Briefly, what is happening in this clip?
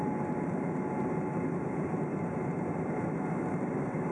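Boeing 777-200's jet engines heard from inside the cabin over the wing, running steadily at low taxi thrust. A constant whine sits over a dense rushing hum.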